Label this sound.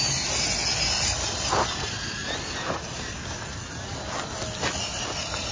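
RC car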